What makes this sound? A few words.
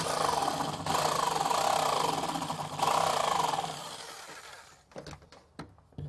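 jigsaw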